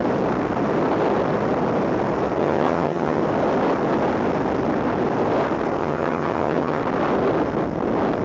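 Loud, steady rush of freefall wind buffeting the camera's microphone at terminal velocity.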